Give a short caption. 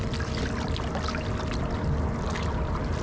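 Estuary water lapping and trickling against the stony shore in small, irregular splashes, under a steady wind rumble on the microphone.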